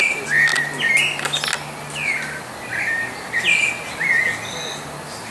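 Birds chirping: short downslurred notes repeated every half second or so, with two sharp taps about a second apart near the start.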